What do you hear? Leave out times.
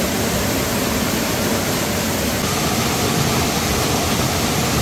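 Forest stream rushing over rocks: a steady, loud noise of flowing water, cut into several stretches of differing loudness.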